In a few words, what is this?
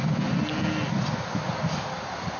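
cattle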